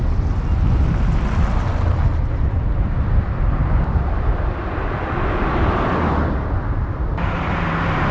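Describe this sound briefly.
Road traffic passing over a steady low rumble.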